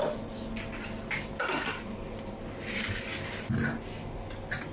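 Dead giant trevally and smaller fish being handled on a stainless steel sink, giving a few clattering knocks against the metal. The loudest, a heavy thump, comes about three-quarters of the way in. A low steady hum runs underneath.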